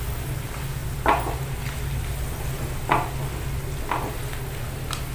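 Wooden spatula stirring diced carrots and green beans frying in ghee in a non-stick pan: a faint sizzle with four short scrapes or knocks of the spatula on the pan, over a steady low hum.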